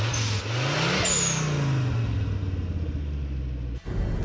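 Off-road 4x4's engine revving: the pitch rises twice in the first second, then winds slowly back down. About four seconds in it breaks off abruptly and is followed by a steadier, lower engine sound.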